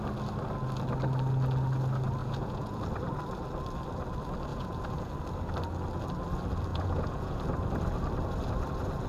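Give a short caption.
Solowheel self-balancing electric unicycle riding over stone paving, heard up close from its foot platform: a steady, slightly wavering motor whine over a continuous rumble of tyre and road noise, with scattered small clicks.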